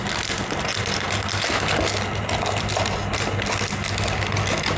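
Clear plastic shrink-wrap on a perfume box crinkling and crackling as it is pulled off by hand: an irregular run of rustles and sharp crackles.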